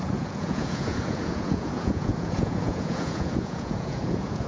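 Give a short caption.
Strong wind buffeting the microphone over choppy sea waves washing in, in gusts that swell and fade.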